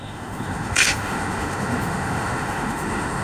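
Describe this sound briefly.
Steady rumbling road noise from inside a vehicle driving a dirt track.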